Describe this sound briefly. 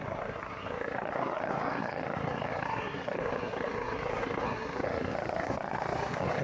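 Air ambulance helicopter approaching and descending to land, its rotor and engine noise growing steadily louder as it comes close and hovers low over the sand.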